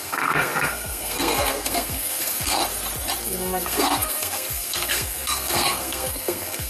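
A steel spoon stirring beef and spice masala sizzling in oil in an aluminium pressure cooker, scraping the pan about once a second, as turmeric powder is worked into the frying meat.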